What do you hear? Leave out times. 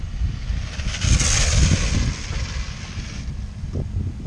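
Wind rumbling on the microphone while a small electric RC drift car runs on asphalt.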